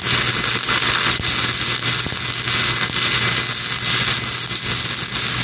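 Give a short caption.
Stick-welding arc burning steadily as the electrode is run along a joint on a loader: a continuous, even crackle, with a faint steady low hum underneath.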